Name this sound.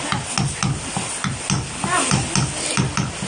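hammer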